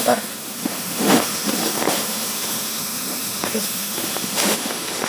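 Portable butane camp-stove burner hissing steadily at full gas under a pot of oil that is not yet hot. A short word and a few brief knocks break in.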